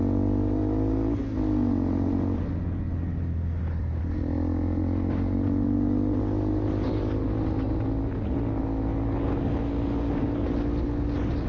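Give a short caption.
Single-cylinder four-stroke engine of a 2004 Yamaha Bear Tracker ATV with an FMF aftermarket exhaust, on the move.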